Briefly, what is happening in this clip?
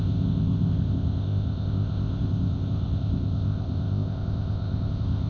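Steady low hum of a running motor, unchanging in pitch and level.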